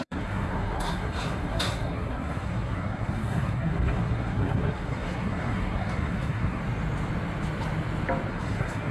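Doughnuts frying in a wide pan of hot oil: a steady sizzle over a low traffic rumble, with a few light clinks of a utensil on the pan. The sound cuts out briefly just under half a second in.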